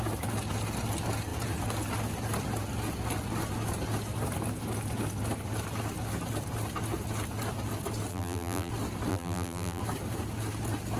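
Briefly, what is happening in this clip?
Jaw rock crusher running: a steady heavy low hum from the machine, with continual cracking, knocking and grinding as stone is broken between the jaws.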